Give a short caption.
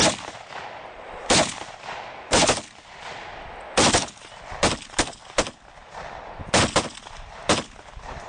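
Semi-automatic rifle fire.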